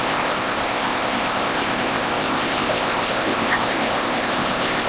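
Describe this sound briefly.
Stream water running over rocks: a steady, continuous rushing that swells slightly.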